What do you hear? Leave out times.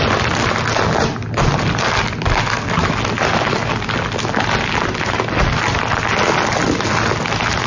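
Thin plastic packaging crinkling and crackling irregularly as small bags of diamond-painting drills are handled, folded and packed away.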